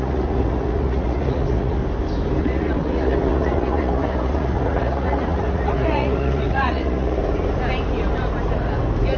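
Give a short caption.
Steady low rumble of street traffic and vehicles, with indistinct voices of people around.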